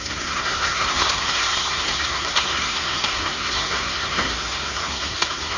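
Hot oil sizzling steadily in a small pan as curry leaves and dried red chillies are tempered, the sizzle swelling about half a second in.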